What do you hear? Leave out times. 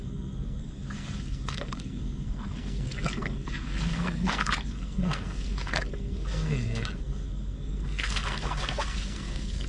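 Shallow seawater splashing and sloshing irregularly as a person wades and sweeps a long-handled scoop net through it, over a steady low hum.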